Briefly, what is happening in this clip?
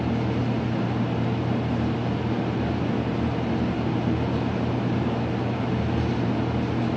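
Sewage pump running: a steady mechanical drone with a strong low hum under an even rushing noise.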